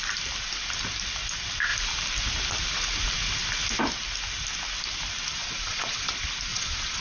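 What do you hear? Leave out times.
Food frying in a pan: a steady sizzle, with occasional sharp knocks and clinks.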